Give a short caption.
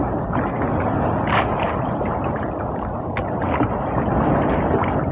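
Sea water gurgling and slapping against the hull of a small outrigger boat, with a few faint sharp clicks.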